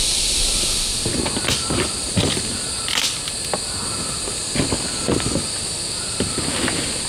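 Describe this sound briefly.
Steady high-pitched drone of insects.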